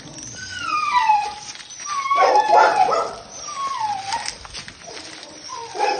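A dog whining and yelping in a series of high cries that fall in pitch, loudest around the middle.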